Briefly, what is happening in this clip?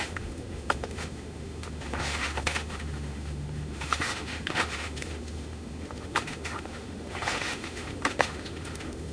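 Hands squishing and kneading raw tokay gecko pieces in seasoning in a plastic basin.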